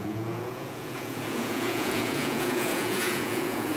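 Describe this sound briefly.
Two-car Tobu 8000-series electric train running past, its wheels clicking over the rail joints over a steady running hum.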